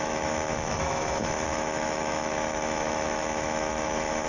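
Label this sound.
buzz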